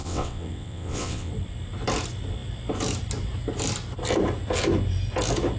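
Ratchet turning a Torx bit to loosen a rear seat-mounting bolt, clicking in short bursts about once a second, the loudest a little after four seconds in.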